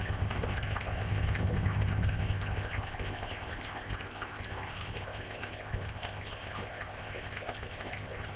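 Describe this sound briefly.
Running water trickling and splashing steadily, with a low steady hum underneath that swells and fades.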